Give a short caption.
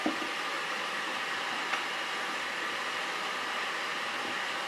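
Countertop blender running steadily, blending cooked brown rice, carrot, a whole egg with its shell and hot chicken broth.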